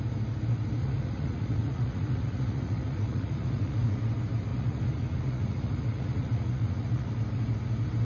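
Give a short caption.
Cammed 6.4-litre HEMI V8 of a Dodge Charger SRT8 running at a steady, deep drone, with no revving.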